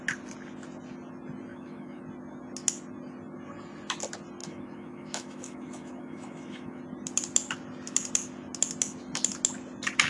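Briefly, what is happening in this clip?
Irregular, scattered clicks from a computer keyboard and mouse, several close together in places, over a faint steady hum.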